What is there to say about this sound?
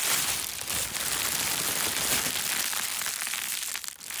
Sound effects > Objects / House appliances
papīrs / paper
Household objects for sound recognition game
household, item